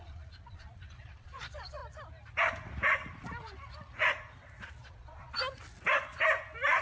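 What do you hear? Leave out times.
A dog barking in short, sharp bursts, in irregular clusters.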